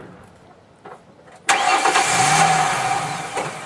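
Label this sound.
car engine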